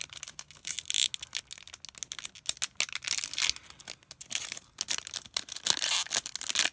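Foil Pokémon TCG booster pack wrapper being torn open and crinkled in the hands: a dense run of sharp crackles and rustles.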